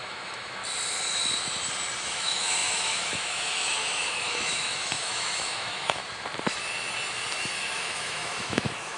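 A steady rushing noise from somewhere off behind, a racket that swells about half a second in, with faint thin high tones through it. Several short sharp clicks come in the second half.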